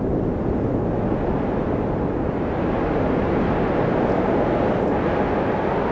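Steady low outdoor rumble, filling out a little in the middle, with a faint high whine coming in near the end.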